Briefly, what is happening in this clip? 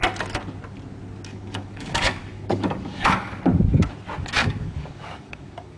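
An irregular string of sharp clicks and clacks.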